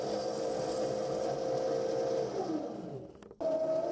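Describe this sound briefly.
Mini lathe's motor and spindle running in reverse with a steady whine while an upside-down parting tool cuts off a brass bar.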